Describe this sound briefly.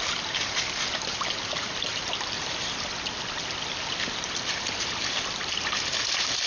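Small forest stream trickling steadily.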